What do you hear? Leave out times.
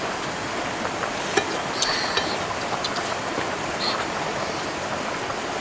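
Food frying in a pan over an open fire, a steady sizzling hiss with a few sharp clicks now and then.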